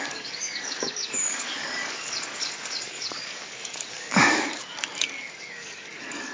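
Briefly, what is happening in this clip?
Songbirds singing repeated quick, high chirping phrases over faint outdoor background noise.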